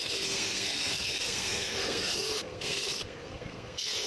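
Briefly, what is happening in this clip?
Disc sander grinding the wood and filler off the edge of a Sardius table tennis blade, trimming the excess down to the blade's standard shape.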